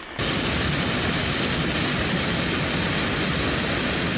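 Steady rush of wind, an even hiss, that starts abruptly about half a second in.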